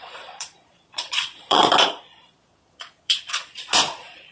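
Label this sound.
pistol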